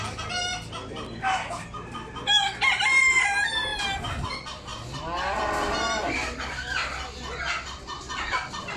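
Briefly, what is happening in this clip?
Caged chickens clucking.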